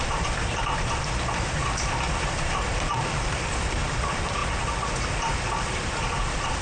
Berlin Bürknerstr., backyard window - spring rain
spring rain, drops in drain and on garbage cans, light wind, 13°C
sony pcm d50, audio technica at8022
Berlin, Germany, 21 March